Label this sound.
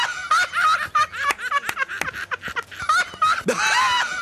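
laughter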